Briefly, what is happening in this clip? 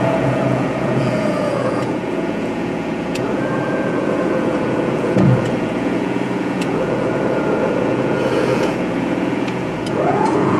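Electric winch on a Jeep Wrangler running.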